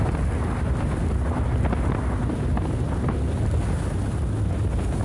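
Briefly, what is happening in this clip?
Wind buffeting the microphone of a small boat under way, a steady low rumble, with a faint hum underneath that rises slowly in pitch.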